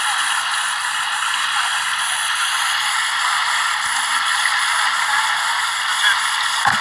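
Steady hiss with one sharp click near the end.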